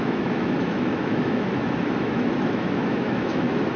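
Steady room noise: an even, fan-like hum and hiss with no change, and a few faint high ticks.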